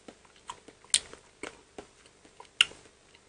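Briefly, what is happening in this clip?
Metal spoon clicking and scraping against a plastic yogurt cup while stirring and scooping thick creamy yogurt. Scattered sharp clicks come in clusters separated by quieter gaps.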